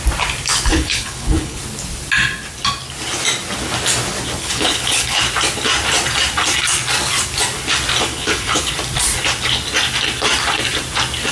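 Close-miked chewing of a mouthful of shrimp fried rice, a run of many short irregular mouth clicks and smacks.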